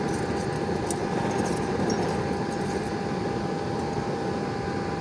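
Homemade used-oil blue-flame burner, with a 24-hole nozzle made from a 1/2-inch coupling and end cap, running with a steady rushing noise. A thin steady whine runs under it, and a few faint crackles come in the first half.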